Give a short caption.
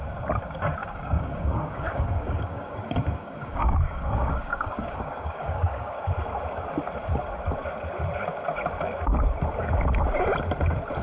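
Water splashing and sloshing around the camera as it goes in at the surface.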